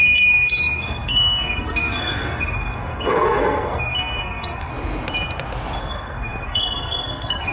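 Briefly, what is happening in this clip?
Small metal-tube wind chime ringing.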